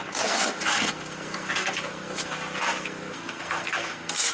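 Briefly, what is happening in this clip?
Small steel trowel scraping and patting wet mortar around a stone, with many short scrapes and light clinks as the blade strikes the stone, over a steady low hum.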